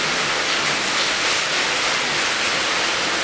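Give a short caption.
Steady, even hiss.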